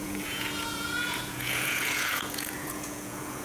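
Steel spoon scraping and scooping frozen mango ice cream in a glass bowl: a soft scraping rasp in the middle, then a single sharp clink of spoon on glass about two and a half seconds in, over a faint steady hum.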